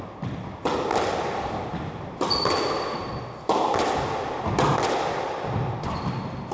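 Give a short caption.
Squash rally.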